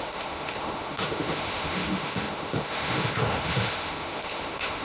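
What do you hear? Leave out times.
Plastic K'nex pieces clicking as they are handled and snapped together, quietly.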